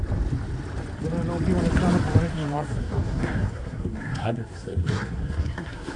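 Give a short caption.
Boat at sea with wind gusting on the microphone, and indistinct voices now and then.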